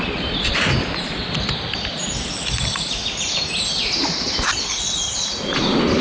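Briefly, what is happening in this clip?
Open river water noise around a stand-up paddleboard, with scattered sharp knocks.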